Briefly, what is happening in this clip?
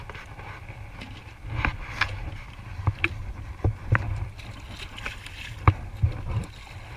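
Wind blowing on the microphone, with scattered knocks and clicks from handling the fish, tackle and rod.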